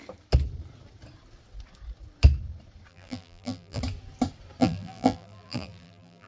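A series of irregular knocks: two loud knocks about two seconds apart, then a quicker run of lighter taps that stops near the end.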